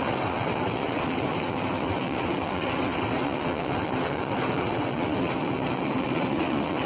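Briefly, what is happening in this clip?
A freight train of wagons loaded with logs rolling past, a steady rumble and rush of wheels on the rails, pulled out of the station by a pair of Dv12 diesel-hydraulic locomotives.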